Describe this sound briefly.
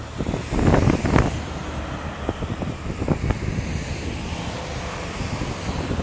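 Wind buffeting the microphone over the steady noise of road traffic.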